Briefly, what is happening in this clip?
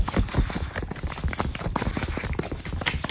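A dog licking a person's face: a run of quick, irregular wet smacks and clicks.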